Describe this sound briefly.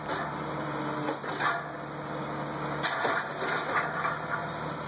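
Cotton module builder packing seed cotton: its engine and hydraulics run steadily while the tramper carriage travels and presses the cotton.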